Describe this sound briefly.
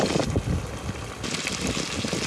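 Spicy pork curry bubbling and spitting in an aluminium pot over a wood fire, with wind on the microphone.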